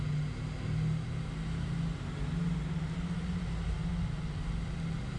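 Porsche Taycan, an all-electric car, driving at speed, heard from inside the cabin: a steady low rumble of tyre and road noise with a constant low hum and no engine note.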